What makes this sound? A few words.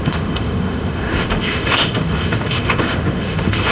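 wipe packet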